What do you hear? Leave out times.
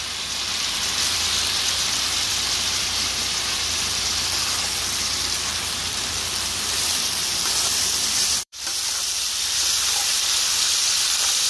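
Duck pieces sizzling loudly in hot oil on a large tawa as they are tipped in and stirred with a spatula.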